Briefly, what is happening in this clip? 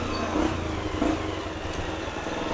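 Small petrol engine of a farm bike running at low revs, its pitch rising and falling a little with the throttle as it creeps along at walking pace.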